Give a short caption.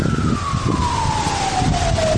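A siren wailing slowly over a low rumbling background.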